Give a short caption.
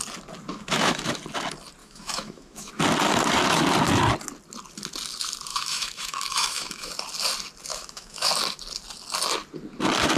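Close-up eating sounds: fries being chewed and munched, with small crunches and clicks, and three louder rustling bursts as the paper fry bag and wrapper are handled.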